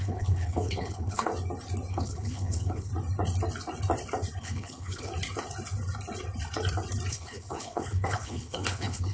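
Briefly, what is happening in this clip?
Wire whisk beating a liquid batter of condensed milk, eggs, melted butter and vanilla in a bowl, its wires clicking and tapping rapidly against the bowl's sides throughout. A low steady hum runs underneath.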